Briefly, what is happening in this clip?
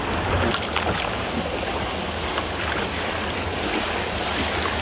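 Canal water sloshing and splashing against a gondola under way as the gondolier's wooden oar strokes through it, with a steady low rumble underneath.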